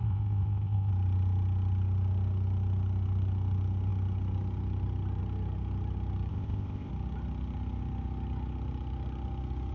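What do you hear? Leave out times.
An engine running steadily.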